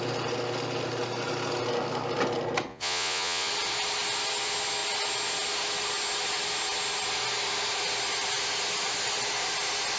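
A drill press runs and bores into plywood for about three seconds. Then, after a sudden change, a plunge router runs steadily with a high whine and stops abruptly near the end.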